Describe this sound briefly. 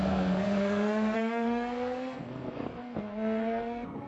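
Rally car engines revving hard through the gears, the pitch climbing under acceleration, dropping at each shift and falling away on braking into corners. The sound changes abruptly several times as one car gives way to another.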